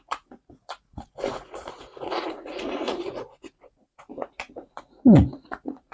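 Close-miked mouth sounds of a person eating bone-in chicken by hand: wet smacks and clicks of chewing, with a longer stretch of sucking and slurping at the meat through the middle. About five seconds in comes a brief hum that falls in pitch.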